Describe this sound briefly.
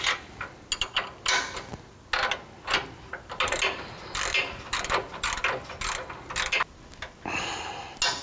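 Ratchet wrenches clicking in short, irregular runs, with metal clinks between them, as 18 mm bolts are tightened.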